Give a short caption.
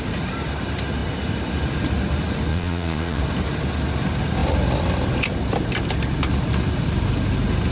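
Cockpit noise of an Embraer Legacy 600's twin turbofan engines at takeoff power during the takeoff roll, growing steadily louder as the jet gathers speed down the runway.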